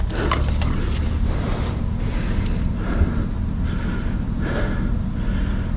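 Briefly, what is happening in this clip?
Steady high-pitched trilling of insects over a low steady hum, with a few faint clicks.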